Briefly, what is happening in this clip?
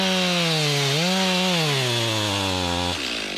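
Stihl two-stroke chainsaw revving hard and cutting wood, its pitch climbing to a steady high whine at full throttle and sagging back again and again as the throttle is eased and the chain bites.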